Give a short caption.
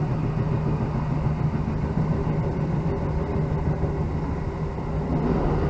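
Electric train running along the line, heard from inside the passenger car: a steady rumble of wheels on rail with a low, even drone.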